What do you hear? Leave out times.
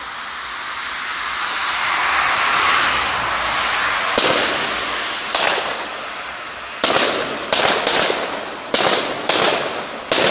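Aerial fireworks display: a rapid run of sharp bangs from shells bursting.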